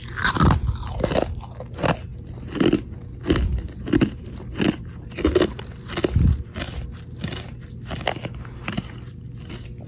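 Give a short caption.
Ice being bitten and chewed close to the microphone. It opens with one sharp, loud crack.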